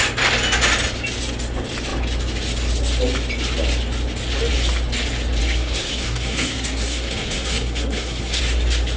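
A balut, a boiled fertilised duck egg, being cracked and peeled by hand: a dense run of small shell crackles and clicks over a steady low hum.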